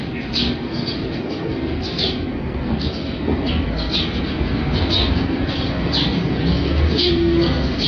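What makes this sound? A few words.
bird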